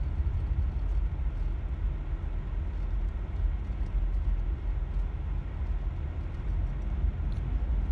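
Steady low rumble of a car driving slowly on a snow-packed road, heard from inside the cabin: engine and tyre noise with no sharp events.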